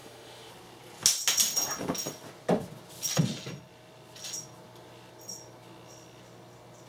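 A flurry of scuffling and rustling, several quick bursts over about two and a half seconds: a kitten dashing after a thrown toy mouse on a wooden floor. It is quiet again after about three and a half seconds in.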